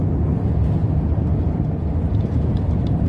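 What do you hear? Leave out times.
City bus in motion, heard from inside the cabin: steady engine and road noise with scattered rattles and clicks.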